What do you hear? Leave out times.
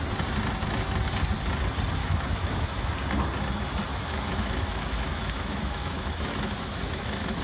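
Steady low rumble of a wheelchair rolling along a concrete footpath.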